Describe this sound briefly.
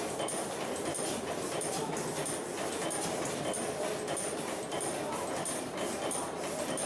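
Old Deutz horizontal stationary gas engine with crosshead running steadily.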